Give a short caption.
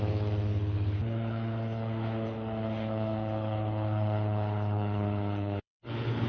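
A loud engine drone with a low, steady pitch that sinks slowly.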